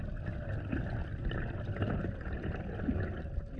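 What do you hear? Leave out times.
Underwater ambience picked up by a camera below the surface: a steady low rush of water, with faint short wavering tones drifting up and down in pitch.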